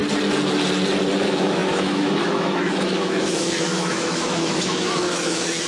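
Several SEAT Leon touring cars' engines running at high, steady revs as the pack drives past.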